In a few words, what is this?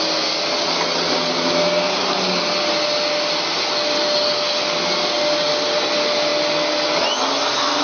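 vacuum cleaner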